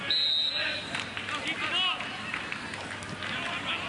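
Soccer stadium ambience of crowd and player voices, with a short, steady, high-pitched whistle blast about a third of a second in: the referee's whistle restarting play with the kickoff after a goal.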